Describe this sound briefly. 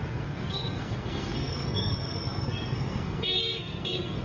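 Street traffic running steadily.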